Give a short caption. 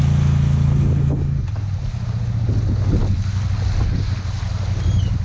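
Side-by-side UTV engine running steadily at low speed while backing a loaded jet-ski trailer.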